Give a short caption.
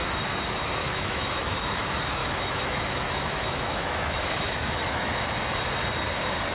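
Jet airliner passing at the airport.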